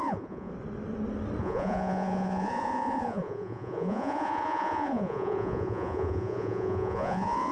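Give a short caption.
Brushless motors and propellers of a Diatone R568 FPV quadcopter whining, rising and falling in pitch over about five throttle surges as it flips and punches through the air.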